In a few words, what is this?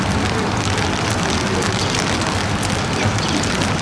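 rain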